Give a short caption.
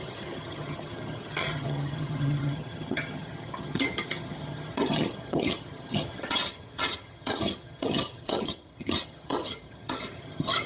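A serving utensil knocking against an enamel bowl while tossing fried rice noodles. It starts with a few scattered knocks.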